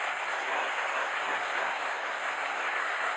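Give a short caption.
Small mountain stream rushing over rocks in a shallow riffle, a steady, even rush of water.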